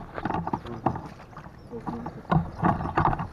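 Voices talking in short, indistinct bursts, with scattered clicks and knocks throughout.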